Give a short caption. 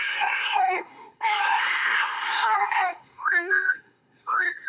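Infant vocalizing in long, wavering, wail-like tones: three drawn-out phrases.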